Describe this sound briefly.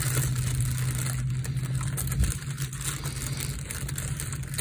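Thin clear plastic polybag crinkling and rustling as it is handled and cut open along its side with scissors. A steady low hum sits underneath for stretches of the time.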